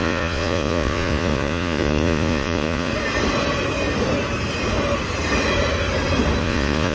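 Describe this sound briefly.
Double-stack intermodal well cars of a freight train rolling past at a grade crossing: a steady rumble of steel wheels on rail, with faint wavering high-pitched wheel squeal over it.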